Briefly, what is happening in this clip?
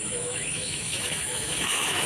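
Steady high chirring of night insects.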